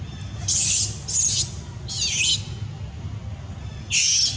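Young macaque screaming: three short, shrill screams close together, then another near the end followed by a brief squeak.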